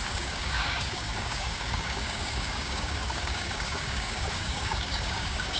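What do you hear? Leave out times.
Steady trickling and running water where house sparrows bathe.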